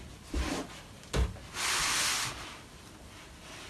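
Soft thumps of a foam yoga block and hands and knees on a carpeted floor, with a sharper knock about a second in. This is followed by a rustle of about half a second as the legs slide out into a side split on the carpet.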